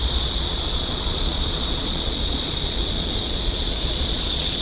壯圍鄉東港村, Yilan County - In windbreaks
In windbreaks, Near the sea, Cicadas sound, Birdsong sound, Small village
Sony PCM D50+ Soundman OKM II